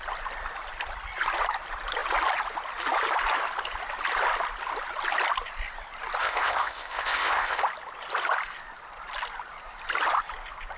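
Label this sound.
water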